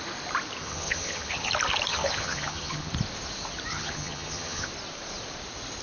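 Light lake water lapping and trickling against an inflatable float, with small splashes clustered about one and a half seconds in.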